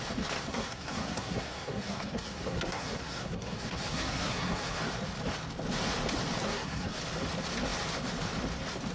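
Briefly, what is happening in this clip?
Heavy rain and strong tornado-driven wind, about 80 mph, lashing a vehicle whose glass has been broken, with wind buffeting the microphone. A few sharp ticks of things striking the vehicle come through the steady noise.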